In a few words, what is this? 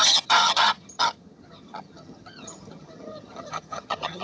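goose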